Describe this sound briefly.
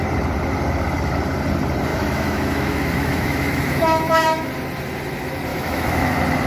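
GE No. 108 diesel locomotive running under load as it hauls container flatcars past.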